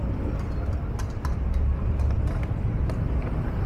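Busy city street ambience: a steady low traffic rumble with scattered sharp clicks and ticks.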